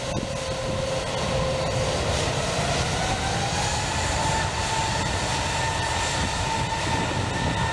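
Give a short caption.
Jet engines of an AirAsia Airbus A320 taxiing, a steady whine over a low rumble.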